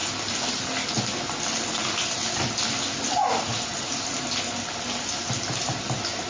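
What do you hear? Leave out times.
Hot oil sizzling and crackling steadily as potato fries deep-fry in a wok.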